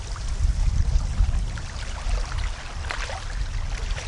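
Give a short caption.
Gusty wind rumbling on the microphone over small waves lapping and splashing at a lake's edge, with scattered little splashes.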